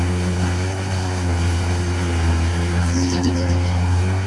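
Caterpillar 390D hydraulic excavator's diesel engine running with a steady low drone as the machine works. A bird chirps a quick run of short notes about three seconds in.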